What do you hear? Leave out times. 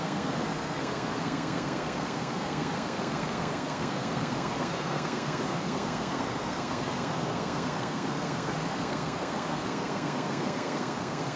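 Steady, unbroken rushing of flowing water from a forest stream, an even wash of noise with no pauses or separate sounds.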